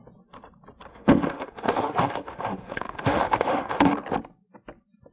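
Loud contact noise right on a field audio recorder's microphone: rough knocks and rubbing that start suddenly about a second in and go on in bursts for about three seconds, followed by a few sharp clicks. Something is handling the recorder, which the uploader takes for a Bigfoot attacking it.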